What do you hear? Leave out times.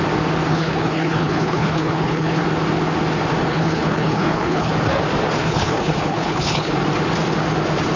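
Kobelco SK400 demolition excavator's diesel engine running steadily under load, with a constant hum, while the demolition jaws work.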